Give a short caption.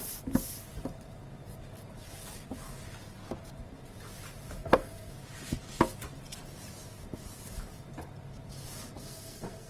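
Library stacks ambience: scattered soft knocks and taps and a few short rustles over a steady low hum.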